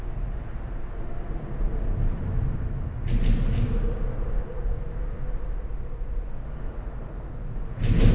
Rodenkirchner Autobahnbrücke, Weidenweg, Köln - under the bridge
deep drones below the highway bridge (Rodenkirchener Autobahnbrücke)
(Sony PCM D50, Primo EM172)